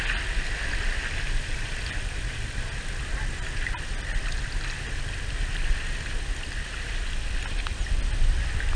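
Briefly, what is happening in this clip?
Inflatable tender boat under way across calm water: a steady rumble of motor and water with a hiss along the hull.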